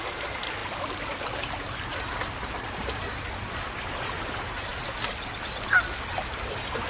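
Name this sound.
geese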